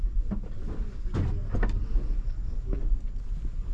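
Low, steady rumble of wind and handling on a handheld camera's microphone while walking, with a few knocks and thuds.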